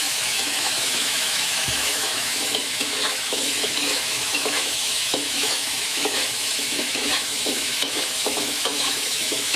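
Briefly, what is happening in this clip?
Pork rib pieces sizzling in hot oil in a wok while braising sauce paste is added and the ribs are stirred.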